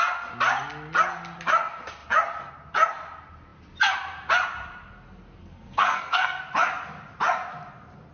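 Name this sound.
dog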